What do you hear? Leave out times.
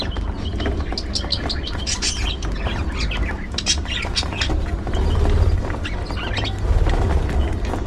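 A small flock of budgerigars chattering, with a steady run of short, quick chirps.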